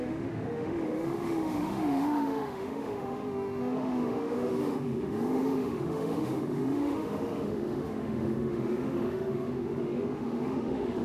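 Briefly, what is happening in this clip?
A pack of dirt sprint cars racing, several V8 engines running together at high revs.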